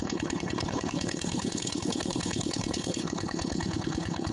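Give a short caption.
FARA 25 HP single-cylinder diesel pump engine running steadily under load, driving a belt-driven water pump.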